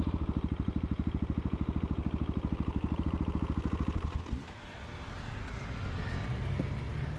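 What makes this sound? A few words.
motorcycle engine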